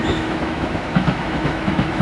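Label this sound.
level crossing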